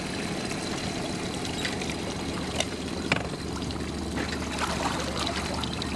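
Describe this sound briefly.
Small Suzuki outboard motor idling on an aluminium fishing boat: a steady low hum under a running, trickling water sound.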